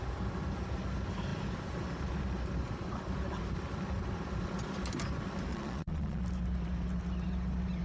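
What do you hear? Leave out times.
Boat engine running steadily at slow trolling speed, a constant low hum under wind and water noise.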